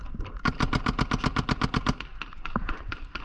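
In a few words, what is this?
paintball marker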